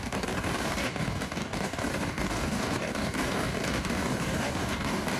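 Fireworks barrage: many bursts going off in quick succession so that the bangs run together into one loud, continuous rumble with crackling on top.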